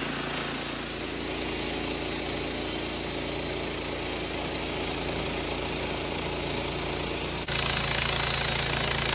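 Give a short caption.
Wood-Mizer LT15 band sawmill running as its blade makes the opening cut through a large alder log.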